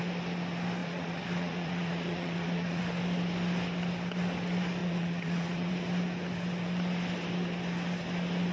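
Yamaha WaveRunner jet ski running at a steady cruising speed, its engine a constant low hum under the rush of water spray and wind buffeting the microphone.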